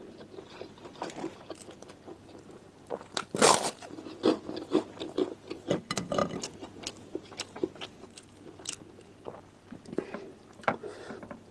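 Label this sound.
crackers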